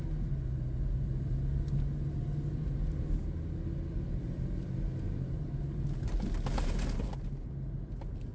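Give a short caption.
Car driving, heard from inside the cabin: a steady low rumble of engine and road noise.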